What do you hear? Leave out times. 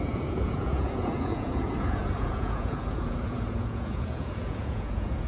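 Avignon's modern low-floor electric tram passing on its rails: a low hum of motors and running gear with rolling wheels.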